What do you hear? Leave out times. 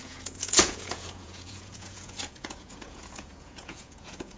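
Cardboard retail packaging of a universal remote being opened by hand, the tape on its flap pulled off: scattered crinkles and clicks of card and plastic.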